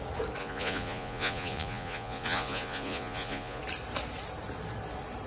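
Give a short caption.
Two-week-old Miniature Bull Terrier puppies suckling at their mother.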